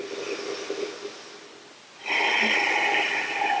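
A woman breathing at rest: a faint stir in the first second, then after a brief silence one long, steady breath of about a second and a half that ends just before the next words.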